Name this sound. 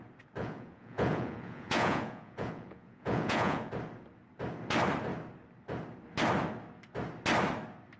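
pistol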